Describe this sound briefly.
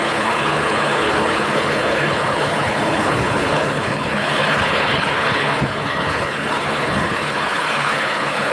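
Steady drone of a military C-130-type transport's turboprop engines running as it taxis, with a low hum held throughout.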